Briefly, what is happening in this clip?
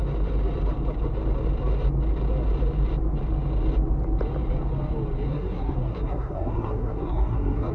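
Car engine and road noise heard from inside the cabin as the car accelerates out of a slow curve.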